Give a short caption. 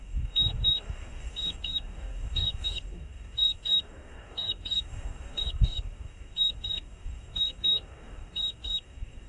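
Low-battery warning beeps from a DJI Phantom 3 Advanced's flight controls.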